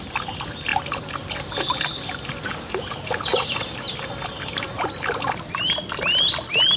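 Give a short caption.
Water trickling and splashing from a bamboo water wheel into a small fish pond, with light ticking clicks throughout. Runs of four or five quick rising chirps come a few times.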